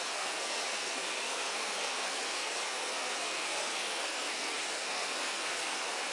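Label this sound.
ambient noise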